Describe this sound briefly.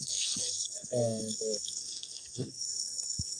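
Insects chirring steadily at a high pitch, with faint voices talking underneath.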